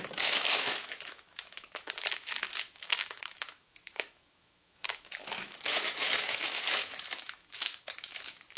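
Clear plastic cookie wrappers crinkling and rustling as they are handled. It comes in two long stretches with a short pause about halfway.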